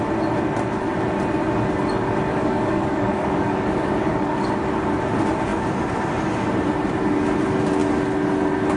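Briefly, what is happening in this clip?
Textile waste opening machine (rag-tearing machine) running steadily as it shreds old cloth into fibre: a loud, continuous mechanical drone with a steady hum through it.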